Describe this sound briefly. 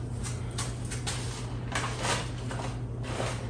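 Garden soil being scooped out of its plastic bag with a metal cup and poured into a plastic pot tray: a few soft rustling, scraping bursts from the bag and the soil, over a steady low hum.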